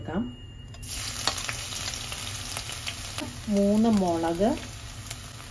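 Grated ginger and garlic tipped into hot coconut oil with whole spices, sizzling: the sizzle starts suddenly about half a second in and then runs steadily, with scattered small crackles.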